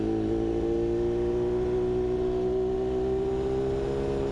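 BMW S1000RR inline-four engine running at a steady note whose pitch rises slightly toward the end, over a low rumble.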